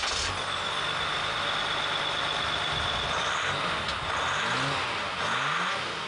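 2020 Ram 1500 EcoDiesel's 3.0-litre turbodiesel V6 starts with a clattering rattle and then runs with a steady high whine, heard from beneath the truck near the exhaust. It is revved in three short blips in the second half, the pitch rising and falling with each.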